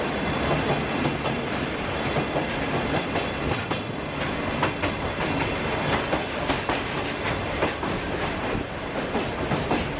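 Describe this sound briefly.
Sagano scenic trolley train running along the line, heard from inside a passenger car: a steady rumble of the wheels on the rails with continual clickety-clack. It is passing through a tunnel.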